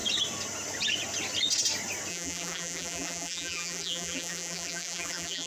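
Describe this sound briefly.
A flock of budgerigars chattering, a busy jumble of short high-pitched chirps and warbles.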